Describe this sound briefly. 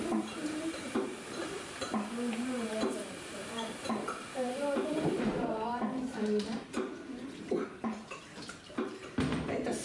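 Steel cooking pots, lids and a ladle clinking and knocking at the stove as food is dished out.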